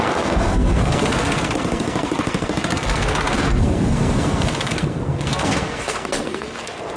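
Surf washing over a camera at the waterline, the churning water on the housing giving a rapid crackle of clicks and pops that dips for a moment near the end.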